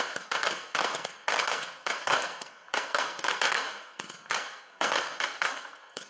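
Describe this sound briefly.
Miracle Fireworks EMP, an 84-shot firework, firing shot after shot.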